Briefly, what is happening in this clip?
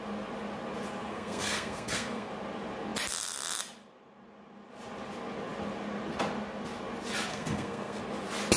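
Angle grinder with an abrasive disc grinding tack welds flush on a steel car hood, around a welded-in hood-pin cup. It runs with a shrill hiss whose pitch wavers as the disc bears on the metal.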